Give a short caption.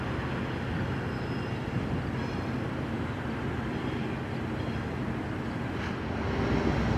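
GE P42DC diesel locomotive, with its V16 diesel engine, running steadily as it slowly pulls a short train, a low hum under a rumble.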